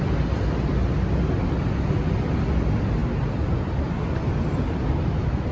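A steady, even rumble of background noise, strongest in the low range, with no distinct sounds standing out.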